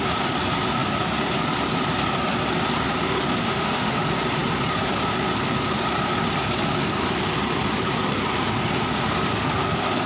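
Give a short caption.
Small tractor's diesel engine running steadily while its front-mounted reaper cuts pearl millet, with a steady high whine over the engine noise.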